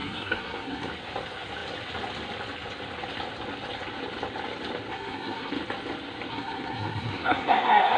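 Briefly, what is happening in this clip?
A few sharp clicks.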